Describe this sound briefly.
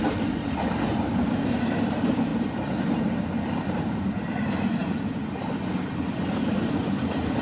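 Union Pacific double-stack intermodal train's well cars rolling steadily past, a continuous sound of steel wheels clicking and clattering on the rails.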